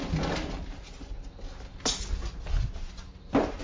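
Cardboard box and packing foam being handled and pulled apart, rustling and scraping, with two sharp knocks, one about two seconds in and a louder one near the end.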